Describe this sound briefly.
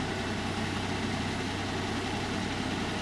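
Cummins NTC350 six-cylinder turbo diesel of a 1982 Autocar DC64B winch truck idling steadily.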